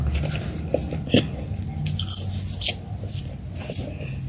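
A person chewing fried shrimp close to the microphone: irregular short crunches and mouth clicks.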